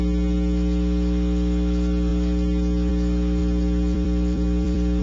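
Steady electrical mains hum on the audio feed: a low, buzzy drone that does not change.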